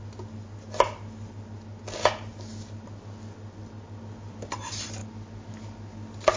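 Chef's knife chopping vegetables on a plastic cutting board: two single sharp chops, a short scraping rustle about four and a half seconds in as the chopped onion is gathered into a glass bowl, then three quick chops near the end. A steady low hum runs underneath.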